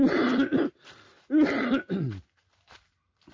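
Two loud, short vocal outbursts from a person close to the microphone, about a second apart, the second trailing off in a falling pitch.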